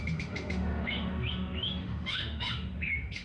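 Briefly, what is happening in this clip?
Caged long-tailed shrike (cendet) singing without a break.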